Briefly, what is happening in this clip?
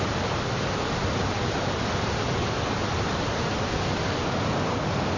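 Waterfall and stream water rushing steadily, a dense, even wash of noise that holds the same level throughout.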